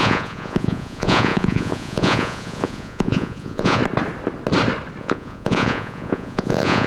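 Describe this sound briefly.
Low-noise firework cake (Klasek C253NO14 'No Sound Fireworks') firing a run of shots.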